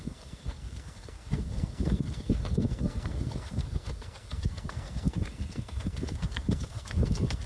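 Horse's hooves beating on a dirt riding track in a quick run of thuds, louder from about a second in.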